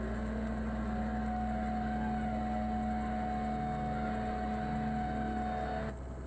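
Semi truck running, heard inside its cab: a steady drone of engine and road noise with a steady hum in it. It drops off abruptly about six seconds in.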